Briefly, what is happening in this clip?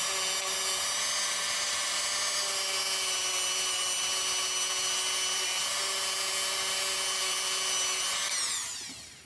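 Dremel rotary tool running at steady high speed, its bit scrubbing surface rust off the pole pieces of a toy-train motor armature.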